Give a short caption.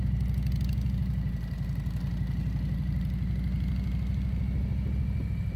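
Motorcycle engine heard from the rider's seat, a steady low rumble as the bike idles and rides slowly through town traffic.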